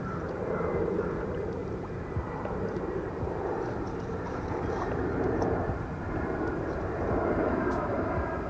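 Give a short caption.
A steady low rumbling drone that swells and eases slightly, with a few faint light ticks.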